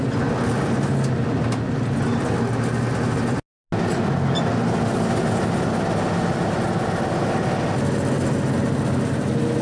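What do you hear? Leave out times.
A vintage Fiat truck's diesel engine runs under way, heard from inside the cab.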